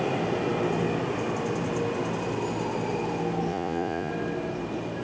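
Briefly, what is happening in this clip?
JR East E231-500 series Yamanote Line electric train pulling into the platform and braking to a stop.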